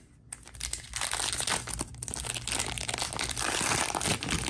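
Foil wrapper of a Magic: The Gathering draft booster pack crinkling and tearing as it is pulled open by hand, starting about half a second in.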